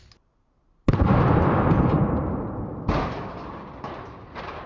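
Blast of a 12-gauge pump shotgun firing double-aught buckshot: a sudden heavy bang about a second in that rumbles on and fades over several seconds, with two more sharp hits near three and four and a half seconds in.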